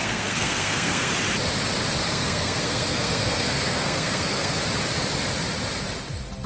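Floodwater of a river in spate rushing over rocky falls and through a submerged walkway railing: a loud, steady rush of water that fades near the end.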